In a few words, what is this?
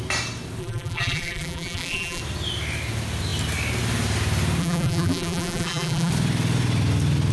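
motor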